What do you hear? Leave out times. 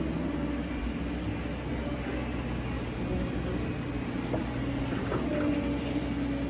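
A Hyundai hydraulic excavator's diesel engine running steadily under work, with scattered knocks and clunks from the working machine.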